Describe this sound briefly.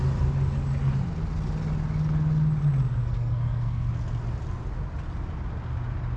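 A steady low engine hum from a vehicle.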